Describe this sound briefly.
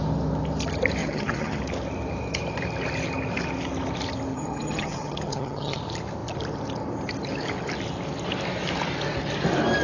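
Kayak paddling through still, flooded swamp water: paddle blades dipping, dripping and sloshing at a steady pace.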